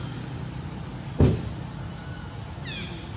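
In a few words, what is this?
outdoor ambience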